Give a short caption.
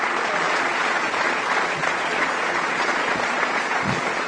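A large audience applauding steadily, with dense, even clapping.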